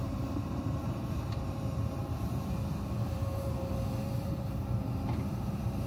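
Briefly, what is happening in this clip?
Hidromek 230LC H4 24-tonne excavator running under load while digging, a steady low engine rumble with a whine that steps up and down in pitch as the arm and bucket move.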